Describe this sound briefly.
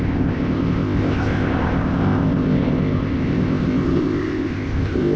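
Snowmobile engine running under way, steady and loud, its pitch rising and falling a little with the throttle.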